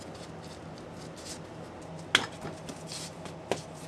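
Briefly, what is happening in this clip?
Gloved hands rolling and folding pretzel dough on a work table: soft rubbing broken by a handful of short sharp taps and slaps.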